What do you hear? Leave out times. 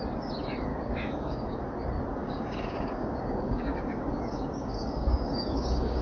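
Birds chirping and calling over a steady low outdoor rumble.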